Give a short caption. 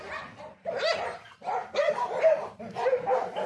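Dogs barking and yipping almost without pause, many short barks overlapping one another.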